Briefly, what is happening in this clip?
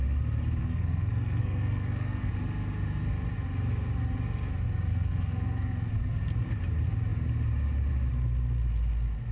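Air-cooled VW 1835 flat-four engine of a heavy dune buggy running under load over sand, its revs rising and falling, with a heavy low rumble throughout.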